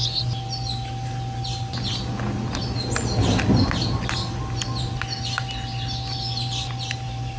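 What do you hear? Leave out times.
Small birds chirping and trilling throughout, over a steady low hum, with a few sharp clicks from the plastic latch parts and a small screwdriver being handled.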